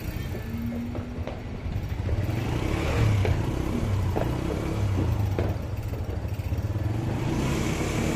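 Motorcycle engine running with a low, uneven rumble, with a few sharp pops over it.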